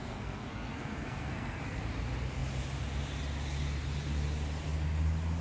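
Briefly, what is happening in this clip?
Road traffic on a busy road: a steady wash of passing vehicles.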